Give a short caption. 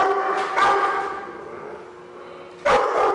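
Dogs barking in three loud bouts.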